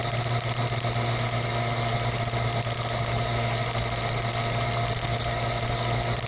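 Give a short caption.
Suzuki GSX-R750 K5's inline-four engine running steadily as the motorcycle cruises along, its note holding an almost constant pitch.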